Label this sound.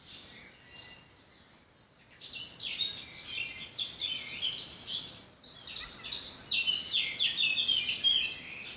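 bird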